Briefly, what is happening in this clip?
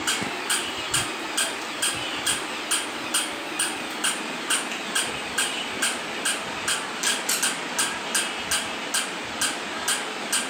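Remote-control plush toy dog's small electric motor and gearbox whirring as it moves.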